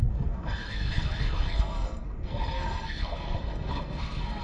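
Fishing reel being cranked to bring in a hooked fish, a steady mechanical winding with a ratchet-like texture, over a low wind rumble on the microphone.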